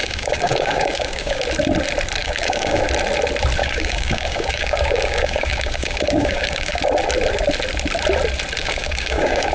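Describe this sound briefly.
Sea water sloshing and bubbling around a camera filming underwater.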